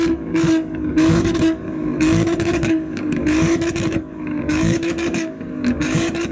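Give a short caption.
A tuned car engine revved hard and held high.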